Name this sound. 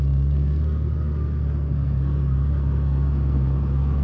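tractor engine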